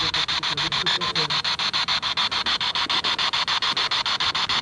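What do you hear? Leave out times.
Handheld ITC spirit box sweeping rapidly through radio frequencies, giving a fast, even chopping of static and hiss.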